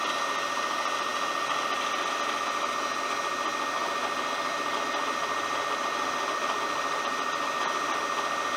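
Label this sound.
milling machine spindle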